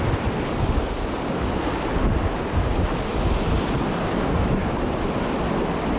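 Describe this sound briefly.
Whitewater rushing steadily around a wildwater racing kayak running a river, heard close up, with wind buffeting the microphone.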